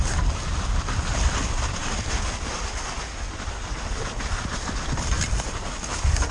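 Mountain bike riding down a snowy trail: tyres running through snow and the bike rattling with scattered knocks over bumps, with wind rumbling on the microphone.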